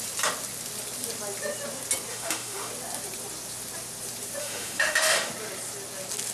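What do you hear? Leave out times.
Hamburger patties and French toast frying in stainless steel pans: a steady sizzle throughout.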